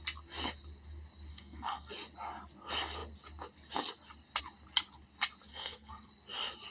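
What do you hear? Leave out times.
Close-up chewing and wet mouth sounds of a person eating spiced chicken drumsticks by hand: irregular lip smacks and sharp clicks as the meat is chewed and pulled from the fingers.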